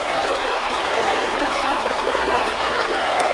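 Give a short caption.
Small river flowing: a steady, unbroken rush of running water.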